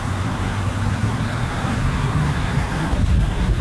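Traffic rumble from a busy road, with a vehicle engine's low hum that rises in pitch about halfway through. Wind buffets the microphone near the end.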